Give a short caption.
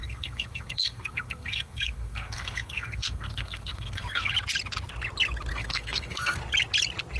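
English budgerigars chirping and chattering in a steady stream of short, sharp calls, a few of them much louder than the rest.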